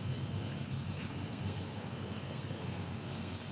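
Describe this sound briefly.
Steady high-pitched drone of an insect chorus, with a faint murmur of voices underneath.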